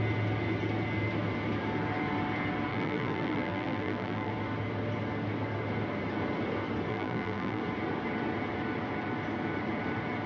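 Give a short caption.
Rice seed sorting machine running.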